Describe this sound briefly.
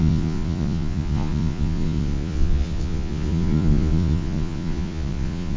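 Old wooden mill machinery running, a steady low rumble that swells and eases a few times.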